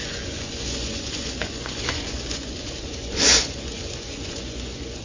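Grilled cheese sandwich frying in a skillet, a faint steady sizzle, with a couple of light clicks and a short, louder burst of hiss about three seconds in.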